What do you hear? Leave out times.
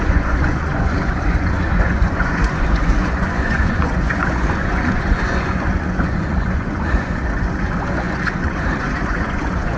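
Steady low rumble with wind and water noise aboard a boat at sea, broken by two brief sharp knocks.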